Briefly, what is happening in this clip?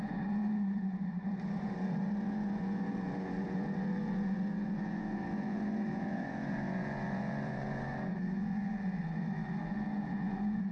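Race car engine heard from inside the cockpit at racing speed, climbing in pitch along each straight and backing off into the turns.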